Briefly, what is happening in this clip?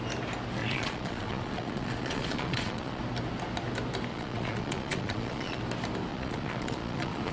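Scattered light clicks and taps of the plastic and metal parts of a BMW X5 rear air suspension pump being handled and taken apart by hand, over a steady low hum.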